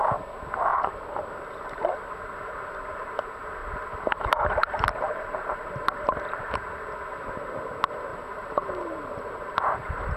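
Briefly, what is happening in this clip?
Muffled underwater sound from a camera submerged in shallow sea water: gurgling and sloshing, with scattered sharp clicks and low thumps and a faint steady high tone.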